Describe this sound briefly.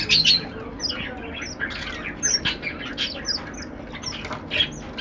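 Small caged finches, strawberry finches (red avadavats) among them, chirping.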